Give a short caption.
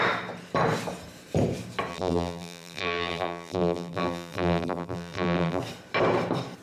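Floured palms rubbing over a sheet of green noodle dough with a steady hiss.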